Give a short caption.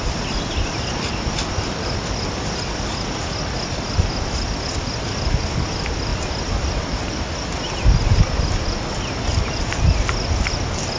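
Insects trilling steadily in a grass field, a high pulsing buzz that never stops.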